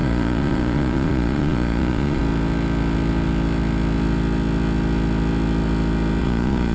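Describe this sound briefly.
A machine running steadily: an even, low hum made of several steady tones over a rumble, unchanging in level throughout.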